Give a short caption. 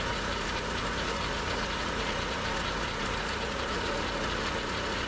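Engine of a Turbo Sawmill Warrior swingblade sawmill running steadily and loud without a break.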